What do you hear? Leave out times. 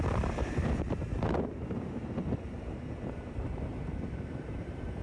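Wind buffeting the microphone over a steady low rumble.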